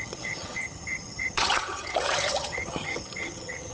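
A bass splashing once as it is dropped back into ditch water, about one and a half seconds in. Under it an insect chirps in a steady rhythm, about three chirps a second.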